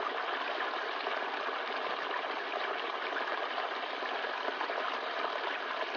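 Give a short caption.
A small stream pouring over a low rock ledge into a shallow pool: a steady, unbroken splashing and trickling of water.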